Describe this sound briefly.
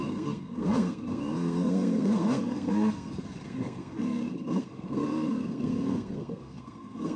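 Two-stroke single-cylinder engine of a 2002 Suzuki RM125 fitted with an Eric Gorr 144 big-bore kit, ridden hard: the throttle is opened and closed many times, the exhaust note rising in pitch with each burst and dropping between. Knocks and clatter from the bike over the rough trail come in between.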